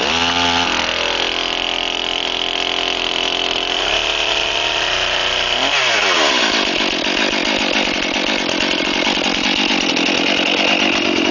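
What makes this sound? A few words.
chainsaw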